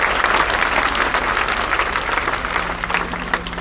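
Outdoor crowd applauding, the clapping thinning out over the last second or so to a few scattered claps.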